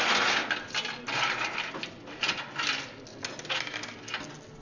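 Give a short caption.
Coins clattering in a coin pusher machine, a dense rush of metal coins tumbling together that thins out into scattered clinks.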